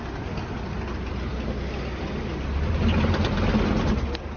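Safari truck's engine running as it drives along the reserve track, with steady road rumble; the engine hum grows louder about three seconds in, and a few sharp rattles sound near the end.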